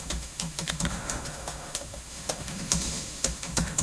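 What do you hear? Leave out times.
Typing on a computer keyboard: a fast, irregular run of faint keystrokes.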